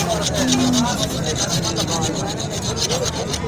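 A twisted-wire saw cutting through a cow's horn near the base, in fast, even back-and-forth rasping strokes, pausing briefly near the end. Voices murmur underneath.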